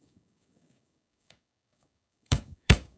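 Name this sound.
knocking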